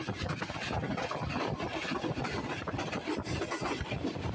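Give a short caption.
Passenger train moving along the track, heard from an open coach doorway: a steady loud rumble with rapid clatter.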